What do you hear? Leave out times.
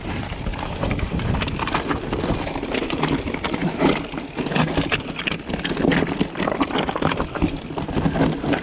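Mountain bike ridden over rough, rocky ground: a constant clatter and rattle of tyres, chain and frame over stones, with many irregular knocks.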